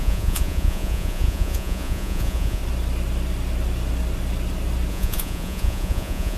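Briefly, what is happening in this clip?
Steady low hum of room noise, with a few faint clicks and taps from small paper pieces being handled and pressed onto a card on a cutting mat.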